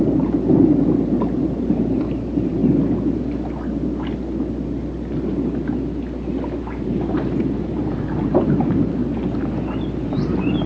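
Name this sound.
water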